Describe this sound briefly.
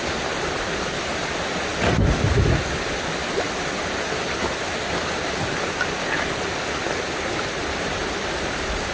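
Steady rush of running water from a spring.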